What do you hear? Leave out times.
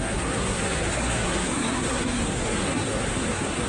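Motorcycle engine running at low speed in slow, stop-and-go traffic, under a steady wash of surrounding traffic and road noise.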